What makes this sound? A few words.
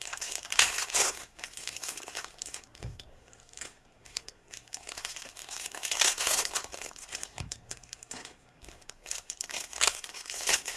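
card pack wrapper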